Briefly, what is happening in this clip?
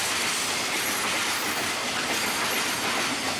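JR Freight EF65 electric locomotive (EF65-1087) approaching and passing close by with a long container freight train.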